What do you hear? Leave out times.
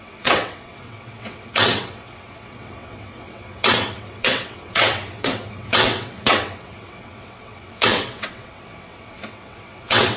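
Five-port two- and three-position solenoid valves (CS-410/420/430 series) switching on a demonstration board: about twenty sharp clicks at irregular intervals, sometimes in quick runs of two or three, each trailing off briefly.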